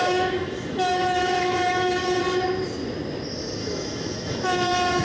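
Train air horn sounding a short blast, then a long steady blast, then a third blast starting near the end. Between the blasts a thin high wheel squeal rises over the rumble of the train.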